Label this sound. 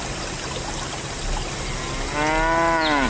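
cow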